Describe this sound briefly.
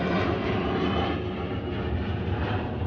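Jet airliner passing low overhead after takeoff.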